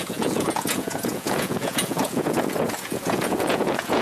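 Hooves of a horse pulling a carriage clip-clopping on the road in a quick, even series of strikes, over a continuous rumble.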